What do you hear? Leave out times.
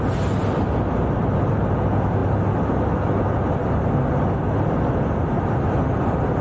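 Steady background noise of vehicle engines running.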